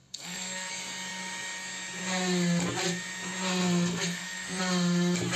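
Homemade drill's 775 brushed DC motor starting about half a second in and running with a steady hum. From about two and a half seconds in it surges louder in repeated pulses, roughly one a second, each with a short click.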